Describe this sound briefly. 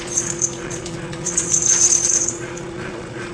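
Puppies about four weeks old giving short high-pitched squeaks and whimpers on and off as they play.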